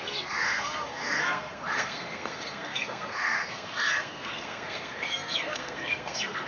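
Birds calling: a crow cawing again and again, mixed with shorter chirps and whistles of other birds.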